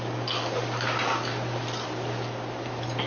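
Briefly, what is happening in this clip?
Chewing of crispy fried catfish nuggets and crinkle fries.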